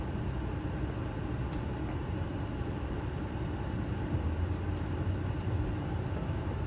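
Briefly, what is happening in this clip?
Steady rumble of a city bus's engine and running gear, heard from inside the passenger cabin.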